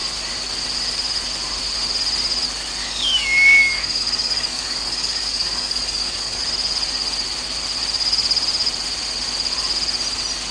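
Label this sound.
insects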